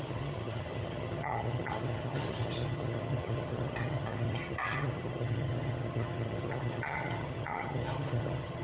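Scattered metal clinks of pots and dishes being handled, about six sharp knocks at uneven intervals, over a steady low hum.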